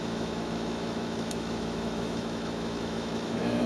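Steady electric fan hum, several low tones held level over a soft whoosh, with one faint click about one and a half seconds in.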